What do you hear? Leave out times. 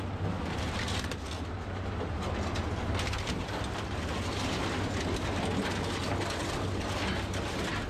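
Scrap-handling machine with an orange-peel grapple working a scrap pile: a steady low machine hum under irregular crunching and clanking of scrap metal.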